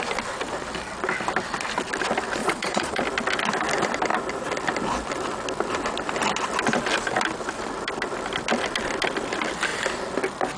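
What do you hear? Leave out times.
Irregular clicks, taps and light knocks of plastic parts and a power cord being handled. The sewing machine's motor is not running.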